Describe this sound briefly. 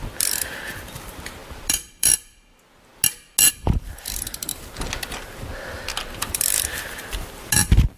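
Ratchet wrench with a 12-point socket clicking in short runs while factory-torqued head bolts on a Toyota 2JZ-GE cylinder head are broken loose, with several sharp metallic knocks.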